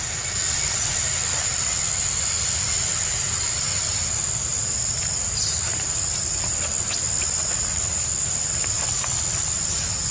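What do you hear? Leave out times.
Forest ambience dominated by a steady, high-pitched insect drone, over a steady low rumble.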